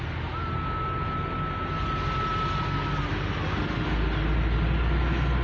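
Vehicle cabin noise while driving on a wet road: the engine running with tyre hiss from the wet tarmac. A faint steady high whine runs through it, and the low engine sound grows louder about four seconds in.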